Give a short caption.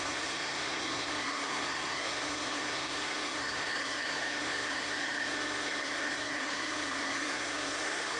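Magic Bullet Express Deluxe personal blender motor running steadily at full speed while blending frozen blueberries, a constant whine over a harsh buzz.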